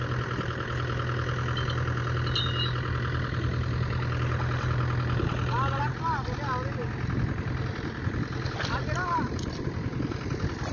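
Tractor diesel engine idling steadily. Voices call out briefly around the middle, and a few sharp clicks come near the end.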